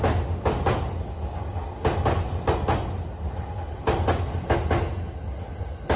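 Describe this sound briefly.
JR East E353 series limited-express train passing through a station.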